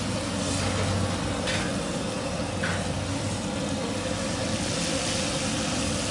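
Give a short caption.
Samosas deep-frying in a large karahi of hot oil, a steady sizzle.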